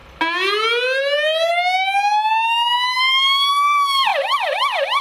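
Fire engine siren starting up: one long rising wail, then switching to a fast warbling yelp of about four cycles a second before cutting off.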